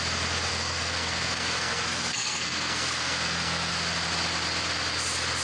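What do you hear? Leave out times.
Powder coating plant machinery running steadily: a constant low hum under an even rushing air noise, with a few faint clicks.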